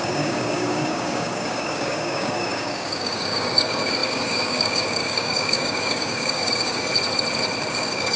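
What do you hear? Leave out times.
A machine tool cutting metal: a steady high-pitched squeal over harsh cutting noise.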